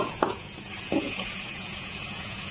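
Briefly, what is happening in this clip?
Minced chicken sizzling in hot garlic oil in a metal pan, with a slotted metal spatula scraping and knocking against the pan as it stirs and breaks up the meat.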